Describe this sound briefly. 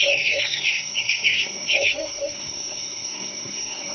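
Wild birds chirping and trilling in scattered bursts.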